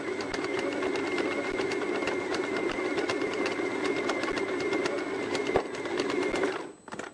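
Electric stand mixer running, kneading a stiff butter-and-semolina dough, with a steady motor hum, a high whine and quick clicking of the beater working the dough. It is switched off about six and a half seconds in.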